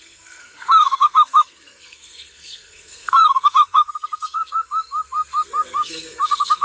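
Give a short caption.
Zebra dove (perkutut) cooing.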